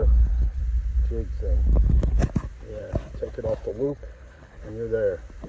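A man's voice talking in short phrases, over a low rumble that cuts off about two and a half seconds in, with a few sharp clicks around that point.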